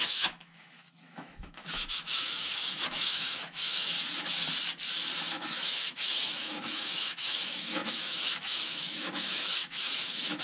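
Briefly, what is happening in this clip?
Hand sanding of a finished wooden furniture surface with the grain.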